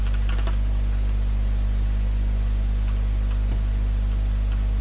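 Steady low electrical mains hum with a faint hiss, and a few faint clicks in the first second and again around three seconds in.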